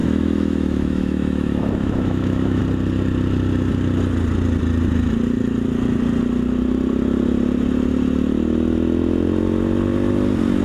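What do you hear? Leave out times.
SWM SD 650 X single-cylinder dual-sport engine running steadily while riding at moderate speed, its pitch rising and falling gently with the throttle. Under it is the rough rattle of tyres on a dirt road.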